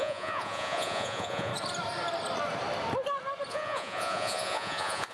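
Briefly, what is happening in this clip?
Indoor basketball game sounds: a basketball bouncing on a hardwood court, with players and coaches calling out on and around the court.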